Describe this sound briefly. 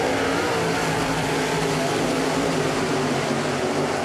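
Several dirt super late model race cars' V8 engines running hard together on the track. The overlapping engine notes rise and fall in pitch as the cars accelerate and pass.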